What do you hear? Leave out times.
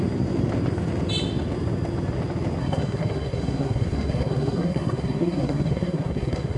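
Motorcycle being ridden at a steady speed: its engine runs with an even, continuous low rumble, along with road noise.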